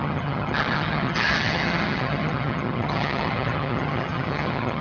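Steady machine hum of an indoor ice rink, with a few brief hissing scrapes about half a second in, at a second and a half, and about two and a half seconds in.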